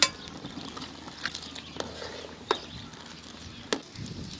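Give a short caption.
Sparse sharp clicks and crackles from a twig fire burning under a large aluminium cooking pot, with a ladle stirring in the pot.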